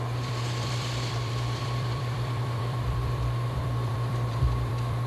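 Steady low machine-like hum with a faint, thin high whine held above it, and a soft knock about four seconds in.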